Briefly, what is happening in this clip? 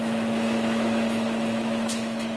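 Compressed air hissing steadily through a Snap-on leak-down tester into a cylinder of a 4G63 engine, over a constant low hum. The cylinder is holding well, at about 3% leakage.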